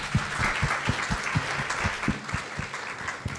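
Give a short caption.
Audience applauding.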